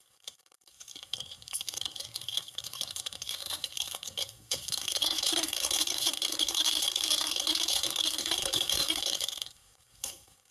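Wire balloon whisk beating thick cheesecake batter in a glass bowl, the wires scraping and clicking quickly against the glass. It starts lightly about a second in, grows faster and louder about halfway through, and stops shortly before a single sharp tap near the end.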